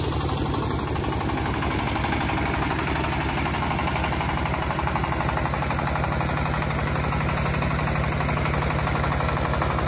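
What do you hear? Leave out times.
A single-cylinder Chinese diesel engine of about 25 hp runs steadily, driving a belt-driven air compressor.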